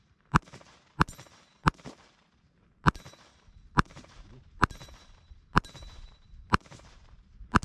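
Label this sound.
pistol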